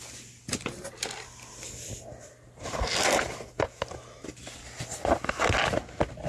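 Cardboard boxes and packaging being handled and shifted: scattered rustles, scrapes and light knocks, with the busiest, loudest handling a little before the end.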